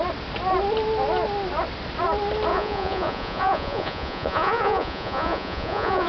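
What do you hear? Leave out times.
Newborn Saarloos wolfdog puppies whimpering and squeaking.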